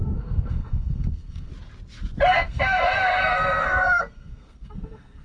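A rooster crows once about two and a half seconds in: a short first note, then a long held one that cuts off near the four-second mark. Before it, a gloved hand rustles and presses loose sand in a tyre.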